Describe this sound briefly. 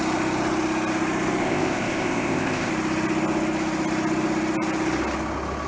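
Cummins diesel engine running steadily under load, driving a self-priming rotor pump, with water gushing from the pump's discharge.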